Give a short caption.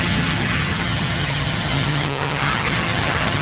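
Loud, even rushing noise of a jet airliner's engines at take-off power, with a low rumble.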